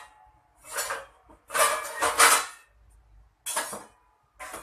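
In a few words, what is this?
kitchen utensils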